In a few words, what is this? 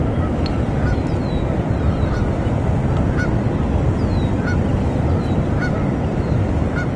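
river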